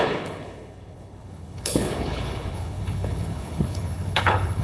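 The echo of a 5.56 mm M16A2-clone AR-15 rifle shot dies away under a covered firing line. Two fainter sharp cracks follow, one about two seconds in and one near the end.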